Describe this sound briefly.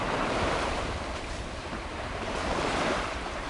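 Small waves washing onto a sandy beach.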